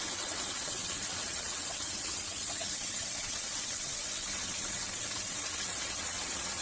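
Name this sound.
waterfall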